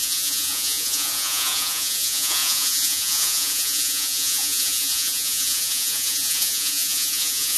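Steady kitchen hiss with a faint constant hum underneath.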